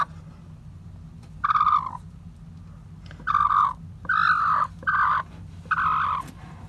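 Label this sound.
chicken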